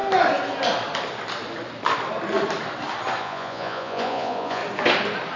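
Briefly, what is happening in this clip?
Table tennis balls clicking off paddles and the table in scattered strokes, with people talking over them.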